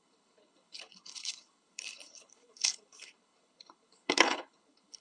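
Irregular short scraping and crunching noises, with a longer, louder rustling burst about four seconds in.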